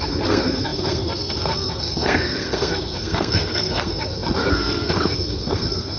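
Footsteps on a park path, the short steps scattered through, over a steady high insect drone with a second, pulsing insect trill that fades out near the end.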